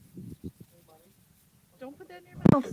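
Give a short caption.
A young child's high, wordless vocal sounds in short calls.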